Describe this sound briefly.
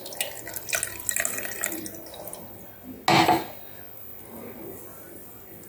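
Blended carrot juice pouring and dripping through a steel mesh strainer into a bowl, faint.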